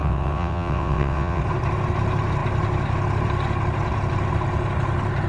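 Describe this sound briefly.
The engine of a 1999 Rotochopper MC156 horizontal grinder idling steadily.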